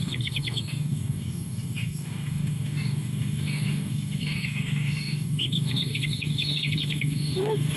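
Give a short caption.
Birds chirping in several bursts of quick trills.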